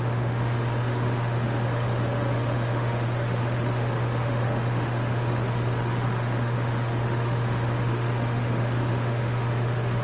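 Steady low mechanical hum of ventilation machinery with a faint hiss, stepping up in level near the end.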